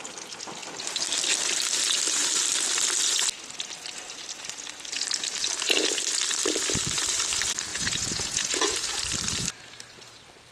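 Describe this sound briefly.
Small onions, red chillies and garlic sizzling as they fry in hot oil in a metal pan. The loud sizzle stops and starts abruptly several times. Sharp knocks and scrapes of a metal ladle against the pan come between the loud stretches.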